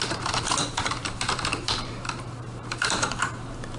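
Typing on a computer keyboard: irregular keystrokes in short quick runs, with pauses between them.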